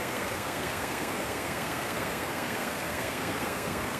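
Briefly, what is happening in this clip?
Overflow water pouring down a sloped concrete dam spillway and foaming over rocks below: a steady rush of falling, churning water.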